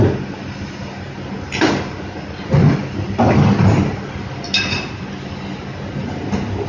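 Kitchen clatter: a saucepan and metal spoon being handled and set down, giving a few scattered knocks and clinks, one with a short metallic ring near the middle, over a steady low hum.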